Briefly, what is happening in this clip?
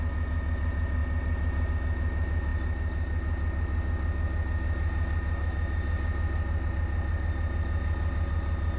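Bergepanzer 2 armoured recovery vehicle's V10 diesel engine idling steadily with its crane boom raised. A deep even throb carries a thin steady high whine over it.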